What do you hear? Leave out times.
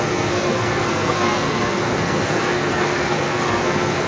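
Train-washing plant working on a slowly passing electric train: a steady rush of water spray and spinning brushes, with a steady hum underneath.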